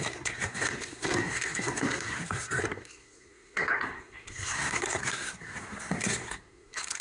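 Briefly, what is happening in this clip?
Unboxing handling noise: cardboard packaging and plastic bags rustling and crinkling, with light clicks and clinks of metal tool parts such as the grinder's wheel guard. It comes in several bursts with short pauses between.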